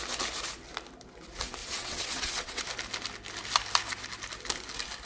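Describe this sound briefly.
Folded coffee filter, dampened with alcohol, rubbing and crinkling over the plastic shell of an Xbox One controller, with small clicks and taps from handling the controller.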